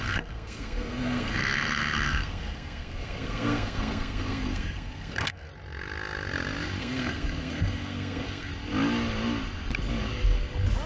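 Dirt bike engine revving up and down over and over, heard close from the bike with wind rushing over the microphone. A few sharp knocks cut through, one about half a second in, one near the middle and one near the end.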